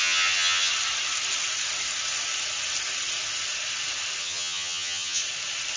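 Battered shrimp deep-frying in hot oil in a wok: a steady sizzle that swells a little about a third of half a second in.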